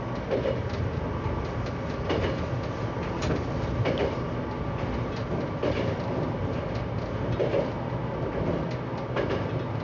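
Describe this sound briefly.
Tsugaru 21 diesel railcar running on jointed track.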